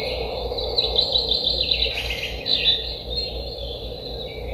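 Young Living Feather the Owl diffuser's small speaker playing one of its built-in nature-sound tracks: faint, quick chirping trills repeating over a soft steady hiss.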